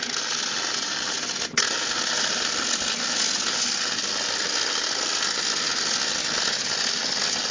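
Gas-shielded MIG welding arc from a Deca Decastar 150E, crackling and hissing steadily as a fillet weld is laid with the torch weaving up and down. The arc cuts out for an instant about one and a half seconds in, then carries on.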